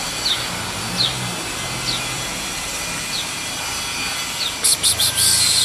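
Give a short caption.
Outdoor ambience of insects.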